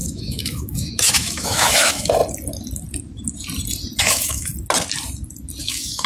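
A metal spoon stirring thick, wet rice and urad dal batter in a metal pot, making irregular squelching strokes as water is worked in to loosen it.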